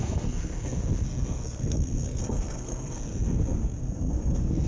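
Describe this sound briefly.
Wind buffeting the microphone and choppy water slapping against a fishing kayak's hull.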